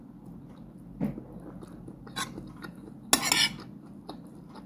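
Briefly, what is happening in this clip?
Close-up chewing and mouth sounds of someone eating rice with sautéed bitter melon, with scattered sharp clicks of a metal spoon against a glass plate.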